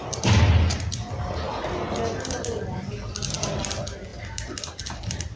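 Budgerigars feeding on fresh seeding grass in a cage: a run of quick, dry clicks and snips from their beaks working the grass stems, with one louder low thump about half a second in.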